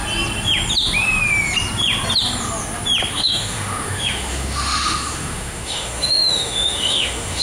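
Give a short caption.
Oriental magpie robin singing.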